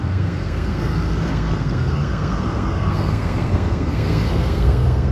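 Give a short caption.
Road traffic.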